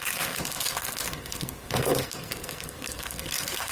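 A sweet packet crinkling and rustling as it is pulled and worked at in an effort to tear it open, in a dense run of irregular crackles, with a brief vocal sound about halfway through.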